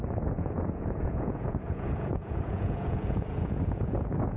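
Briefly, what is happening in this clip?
Wind buffeting the onboard camera's microphone on a racing kart at speed, with the kart's engine running underneath.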